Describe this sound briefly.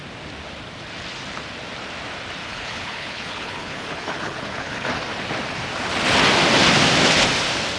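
Ocean surf: a steady wash of small waves.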